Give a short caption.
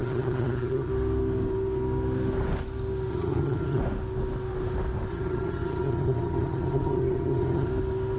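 Motorboat engine running steadily under way with a constant drone, while the hull slaps through choppy waves in irregular thuds and splashes.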